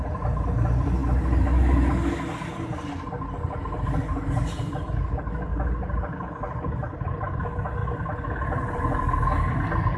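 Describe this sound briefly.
Road traffic at a junction: a heavy diesel lorry and other vehicles running and passing.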